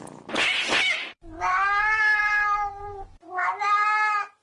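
Cats: a short harsh hiss-like burst, then one long drawn-out yowl lasting about two seconds and a second, shorter yowl, cut off abruptly near the end.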